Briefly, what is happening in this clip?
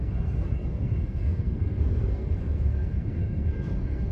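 Covered hopper cars of a freight train rolling past at track level.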